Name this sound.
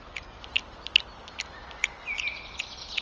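bird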